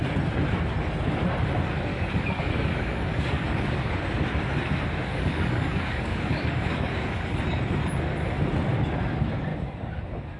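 A freight train of covered wagons rolling past close by, with the steady rumble of its wheels on the rails. About nine and a half seconds in, the sound starts to fade as the last vehicle passes and draws away.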